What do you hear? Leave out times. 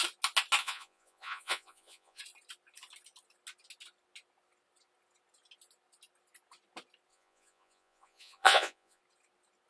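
Intermittent scraping, rustling and tapping of hand work on a table: a craft knife cutting through cardboard along a metal ruler, the cardboard being handled, and glass sheets and aluminium tape being handled.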